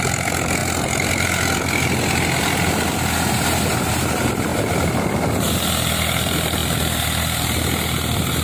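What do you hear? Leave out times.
Eicher 380 tractor's diesel engine running steadily under load as it puddles a flooded paddy field on cage wheels.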